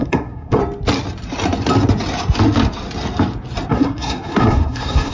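A baked pizza scraping and rasping across the wire rack of a Black & Decker convection toaster oven as it is pulled out, with a few sharp metallic clicks.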